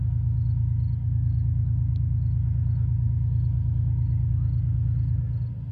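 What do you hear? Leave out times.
Twin-section 2TE10L diesel locomotive's 10D100 two-stroke diesel engines running under load as it climbs a steep grade. The deep, steady rumble grows louder as the locomotive approaches.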